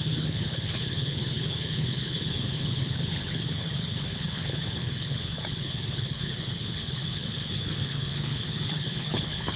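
Steady high-pitched drone of insects, crickets or cicadas, with a few faint clicks near the end.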